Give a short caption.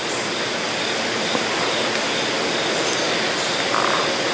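Steady rushing outdoor background noise with a faint steady high tone over it.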